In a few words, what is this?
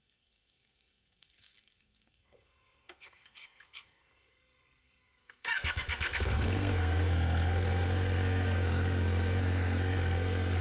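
motorcycle engine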